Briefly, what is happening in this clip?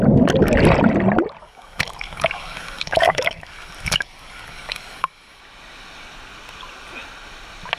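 A person enters the water with the camera.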